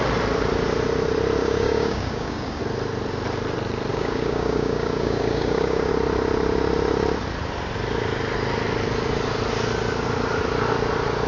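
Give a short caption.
Motorcycle engine running at a steady cruise with wind and road noise.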